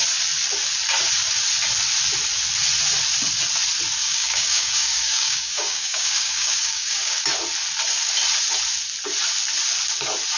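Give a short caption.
Grated coconut, dried red chillies and curry leaves frying in a nonstick pan while a spatula stirs them: a steady hiss of frying with irregular scrapes and pushes of the spatula through the mix.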